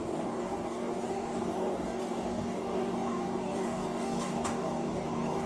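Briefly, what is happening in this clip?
JNR 583 series electric train idling at the platform, its onboard equipment giving a steady electrical hum.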